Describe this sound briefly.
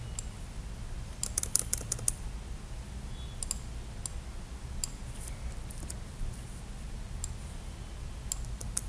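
Computer keyboard keystrokes and clicks, scattered and coming in short clusters, over a steady low hum.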